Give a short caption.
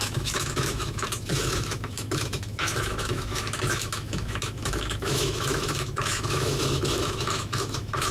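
Cardboard 3D jigsaw puzzle pieces being sorted by hand on a tabletop: a steady stream of small irregular clicks and rustles as pieces are picked out, slid and turned over. A low steady hum runs underneath.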